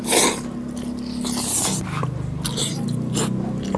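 Whole deep-fried chicken's crispy skin crunching as it is bitten into, several crunchy bites and chewing close to the microphone, over a faint low steady hum.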